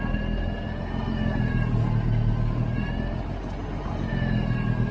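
New Holland L85 turbo-diesel tractor engine running steadily under load while driving the PTO two-stage snowblower through heavy snow, with a high whine over the low drone that wavers gently in pitch.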